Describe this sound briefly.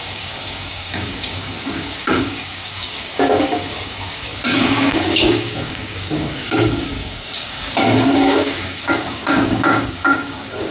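Chicken kebab pieces deep-frying in hot oil in a kadai, sizzling steadily, with many short clinks and scrapes of a slotted steel spoon as pieces are lifted out.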